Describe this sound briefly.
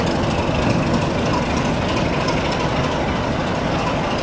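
Class 08 diesel shunter and Class 33 diesel locomotive pulling away together, their diesel engines running and fading steadily as they move off down the line.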